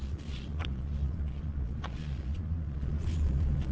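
Wind buffeting the microphone: a steady low rumble that grows louder near the end, with a few faint clicks.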